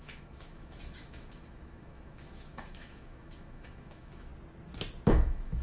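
Trading cards in plastic sleeves and holders being handled: faint rustling and light ticks, with one sharp thump about five seconds in.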